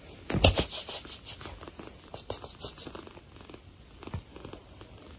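Soft scratching and rustling on fabric in two short flurries, about half a second in and again about two and a half seconds in, with a few faint ticks between. The quiet is otherwise unbroken.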